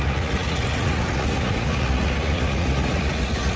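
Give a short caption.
A train running on the rails.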